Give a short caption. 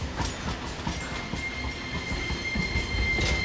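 Hiroden Green Mover Max low-floor articulated tram rolling slowly past through the station trackwork, its wheels rumbling on the rails.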